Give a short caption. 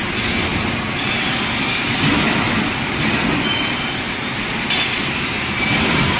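Metal lathe running with a steady mechanical rumble, with short scraping cuts now and then as a boring bar cuts an oil-groove slot inside a bushing.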